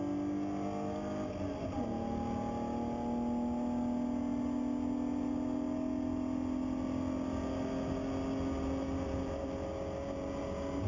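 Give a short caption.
BMW E36 323's straight-six engine heard from inside the stripped, caged cabin, running hard with its pitch climbing slowly under load.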